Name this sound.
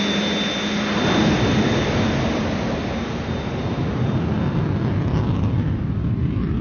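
jet engine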